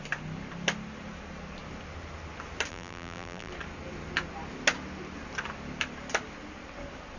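Hair straightening flat iron clicking as its plates snap shut on sections of hair: about seven sharp clicks at uneven intervals, several bunched together in the second half, over a low steady hum.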